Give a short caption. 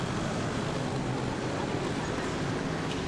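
Steady road traffic noise from a busy city street, with cars and motorbikes passing.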